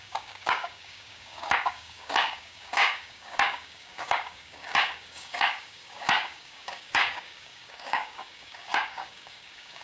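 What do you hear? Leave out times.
Kitchen knife slicing a peeled carrot into rounds on a wooden cutting board.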